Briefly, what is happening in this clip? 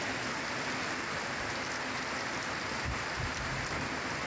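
Heavy rain falling steadily, streaming off a roof edge and splashing onto wet ground.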